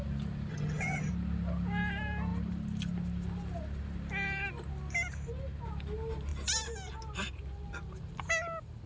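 A cat meowing again and again, about half a dozen short meows, some bending up and down in pitch, over a steady low hum.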